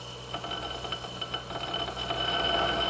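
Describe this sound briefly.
Electric 9-inch disc sander running with a steady hum while a steel knife blade is pressed flat against its paper abrasive disc, flattening the blade face.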